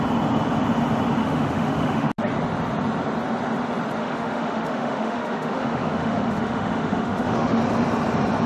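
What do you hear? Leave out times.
Steady engine noise from vehicles and machines working in deep snow, with two very short dropouts where the sound changes from one source to the next.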